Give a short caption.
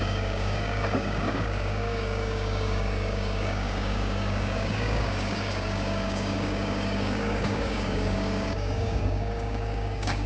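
Komatsu PC75 hydraulic excavator clearing brush: its diesel engine runs steadily under load, and the hydraulic whine rises and falls as the arm works. Over this, branches and saplings crush and snap.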